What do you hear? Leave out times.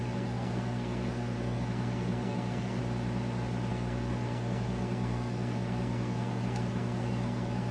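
Microwave oven running: a steady, unchanging electrical hum with a whirring noise behind it.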